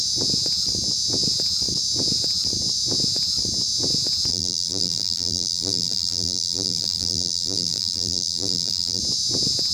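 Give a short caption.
A cicada singing: a loud, steady, high-pitched buzz that holds one pitch without a break.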